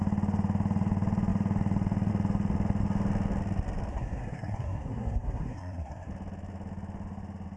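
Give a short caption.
A 1939 Red Panther Model 40's 250 cc single-cylinder four-stroke engine running under way, heard from the handlebars over a hiss of wind and wet-road noise. It runs loud and steady.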